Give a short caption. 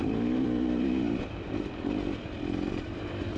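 Dirt bike engine being ridden hard, revving up and down again and again.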